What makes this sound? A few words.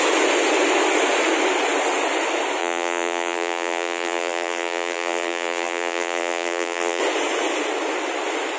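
sea waves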